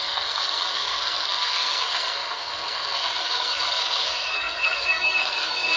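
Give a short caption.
Model diesel switcher locomotive running along the layout track pulling freight cars: a steady whir and rattle of its motor, gears and wheels on the rails.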